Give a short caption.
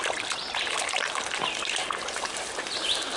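Dog wading and splashing through shallow water and mud, a stream of small splashes and sloshes.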